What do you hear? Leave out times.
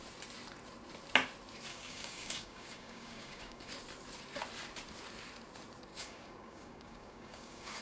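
Plastic wrapping rustling as it is pulled off a leather bag strap, with a handful of sharp clinks from the strap's metal clips.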